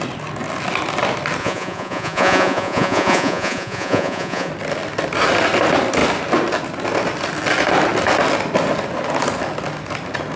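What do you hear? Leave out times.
Clear plastic blister packaging crinkling and crackling as it is handled and the action figure is worked free of its tray.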